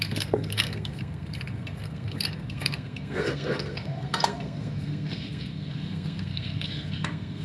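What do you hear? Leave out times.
Small metallic clinks and taps as a spark plug socket and a new NGK spark plug are handled at the cylinder head of a twin-cylinder motorcycle engine, over a steady low hum.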